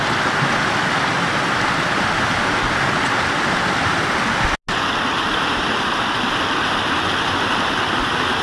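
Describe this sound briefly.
Rushing water of a shallow rocky stream tumbling over stones.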